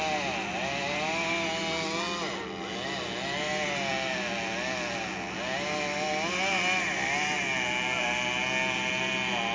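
Chainsaw running under load while cutting into a tree, its engine pitch wavering up and down every second or so.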